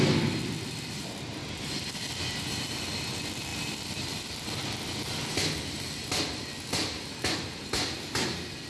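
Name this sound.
hammer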